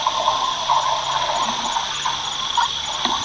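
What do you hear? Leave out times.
Night-time outdoor animal sounds: a steady high insect trill.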